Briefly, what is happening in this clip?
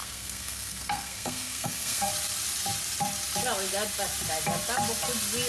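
Sliced onions frying and sizzling in a little oil in a non-stick frying pan, with a wooden spoon stirring and scraping them about.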